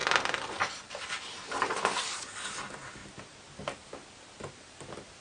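Pages of a hardcover book being turned by hand: paper rustling and flapping for about three seconds, then a few soft paper ticks as the turned leaves settle.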